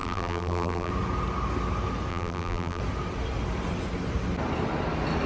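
City traffic noise: a steady low rumble, with a thin high whine that fades out about three seconds in.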